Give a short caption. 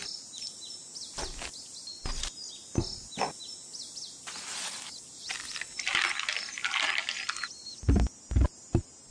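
A cat's paw tapping and scratching at the rind of a whole watermelon in a run of irregular light knocks, with a few heavier thumps.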